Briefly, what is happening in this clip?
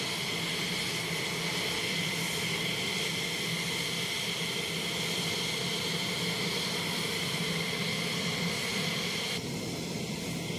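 Jet fighter engine running on the ground.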